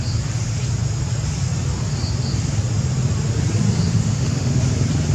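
A steady low rumble of outdoor background noise, with a couple of faint high chirps about two seconds in.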